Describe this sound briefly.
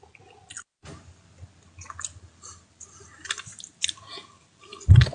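Small clicks and smacks from a mouth close to a phone's microphone, like chewing.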